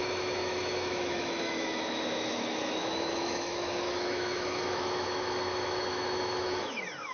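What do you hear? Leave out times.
DeWalt jobsite table saw running with a steady high whine.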